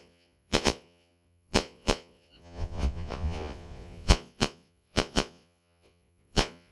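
Glock 34 9mm pistol firing about thirteen shots, mostly in quick pairs, with a pause for a move midway. One pair about half a second in comes much faster than the others. The owner says this pistol sometimes double-fires on its stock frame internals.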